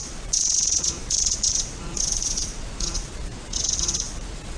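An insect chirping in short, high, buzzy bursts about once a second, growing fainter and stopping about four seconds in.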